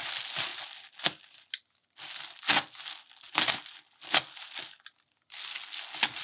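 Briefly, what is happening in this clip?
Bubble wrap crinkling and rustling as it is handled and pulled from around cardboard boxes, in irregular spells with short pauses.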